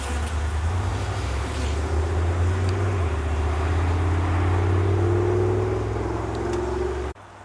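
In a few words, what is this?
honeybees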